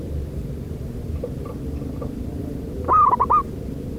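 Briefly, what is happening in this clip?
Zebra dove (perkutut) cooing.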